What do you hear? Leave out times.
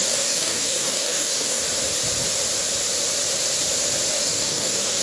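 Waterfall pouring down a rock face, heard close up as a steady rushing of falling water.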